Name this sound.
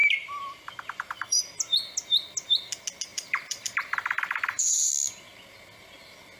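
nightingale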